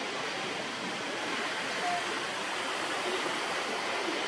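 Steady outdoor rushing noise at an even level, with no distinct events, and a brief faint tone about two seconds in.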